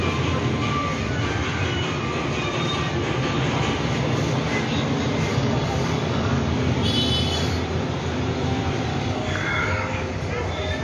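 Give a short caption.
A steady, loud low rumble runs throughout, with indistinct voices heard now and then.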